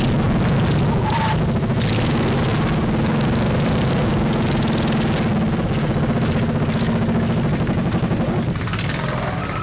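Racing lawn tractor engine running loud and steady, heard close from the driver's seat; it eases off a little near the end.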